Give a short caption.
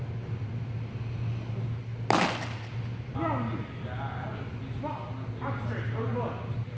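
Pitched baseballs smacking into a catcher's leather mitt.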